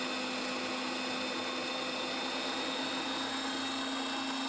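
Moulinex Masterchef 370 food processor motor running steadily with a constant whine, its blade churning a thick cod roe and bread paste while olive oil is drizzled in. It is switched off at the very end, and the pitch starts to fall.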